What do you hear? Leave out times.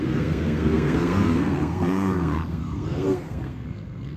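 Several dirt bike engines revving hard as a pack of racing bikes accelerates across grass, the pitch rising and falling with throttle and gear changes.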